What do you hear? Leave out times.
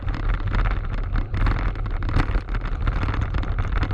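Mountain bike ridden over a snowy trail, heard from a bike-mounted camera: a steady low rumble with a constant patter of rattles, clicks and tyre crunch.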